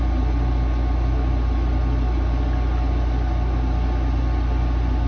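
Steady low background hum with faint even room noise.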